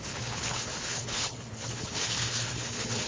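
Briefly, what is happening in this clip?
Packaging rustling and crinkling as it is handled and opened, a continuous irregular rustle.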